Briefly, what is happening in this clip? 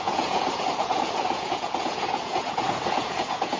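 Passenger coaches of an express train rushing past close by at speed: a loud, steady rumble of wheels on rails, with the clatter of wheels over rail joints.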